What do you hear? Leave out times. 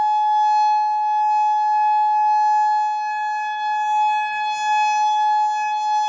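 Federal Signal Modulator 4016B tornado siren sounding its steady Alert tone, a loud unwavering pitch.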